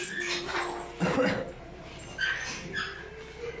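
Short high-pitched animal whines, with a louder call that falls in pitch about one and a half seconds in.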